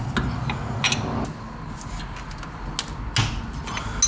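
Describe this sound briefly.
Wrench clinking and clicking on the 5/8 in. nuts of a turbo oil feed line, with scattered metal taps as the line is handled, over a steady low hum.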